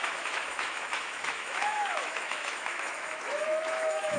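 Church congregation applauding: a steady patter of clapping, with a few faint voices calling out over it.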